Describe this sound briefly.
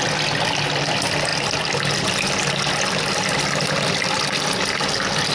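Water of a homemade cement tabletop waterfall fountain, circulated by a small water pump, pouring and trickling steadily into its basin with constant light splashing.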